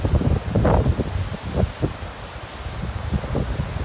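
Strong gusty wind buffeting the microphone in a low rumble, peaking about a second in, with long grass rustling in the wind.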